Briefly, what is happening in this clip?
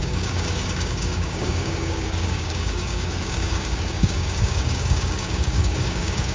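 Boat travel lift's engine running steadily with a low hum.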